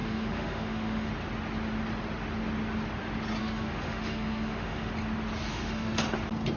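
Engine running steadily with a constant hum, with a sharp knock about six seconds in and a fainter one just after.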